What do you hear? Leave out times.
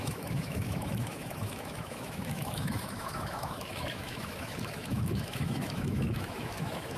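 Muddy floodwater rushing and splashing over stones in a steady wash, with low rumbles of wind buffeting the microphone now and then.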